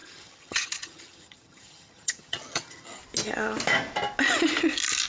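Ceramic and glass pieces clinking and knocking together as someone rummages in a box of secondhand wares: a few separate knocks at first, then a busier run of clinks over the last two seconds.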